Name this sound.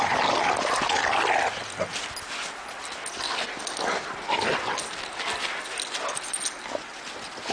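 dog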